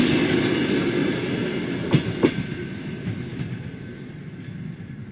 Russia, Severodvinsk - passing train
проезд поезда Северодвинск - Ненокса.
Passing trains Severodvinsk - Nenoksa. Recorded on Zoom H4n.